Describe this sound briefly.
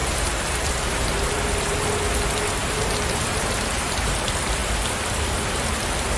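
Steady rain falling against a window pane: an even, unbroken hiss with a low rumble underneath.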